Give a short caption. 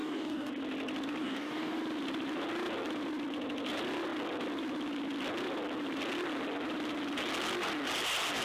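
1975 Honda CB750's air-cooled inline-four engine running soon after a cold start.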